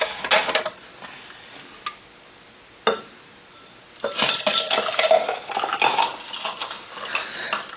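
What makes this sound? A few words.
blender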